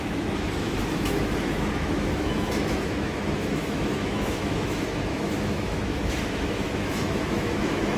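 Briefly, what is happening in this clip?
Steady rumbling background noise of a large warehouse store, with faint scattered clicks and rattles.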